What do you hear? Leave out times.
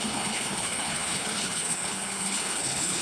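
Four-turbocharged super stock diesel pulling tractor running flat out under full load as it drags the sled.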